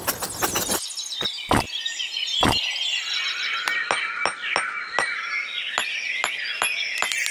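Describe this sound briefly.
Light, sharp clicks and taps of miniature clay bricks being set in wet mortar: a quick even run of clicks.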